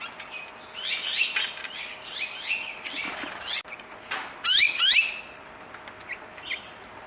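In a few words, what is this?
songbird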